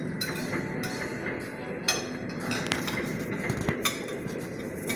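Dishes and cutlery clinking in a restaurant: scattered sharp clinks, a few seconds apart, over a steady rumble.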